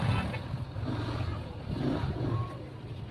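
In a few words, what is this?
vehicle engine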